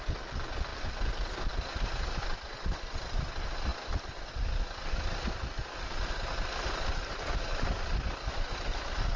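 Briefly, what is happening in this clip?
Motorcycle engine running while the bike rides over a rough dirt trail, under a dense, uneven low rumble.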